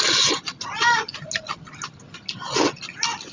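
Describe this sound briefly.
Metal spoon and fork mixing chicken noodles in broth in a plastic bowl: scattered clinks and wet slops, with a few short high squeaks.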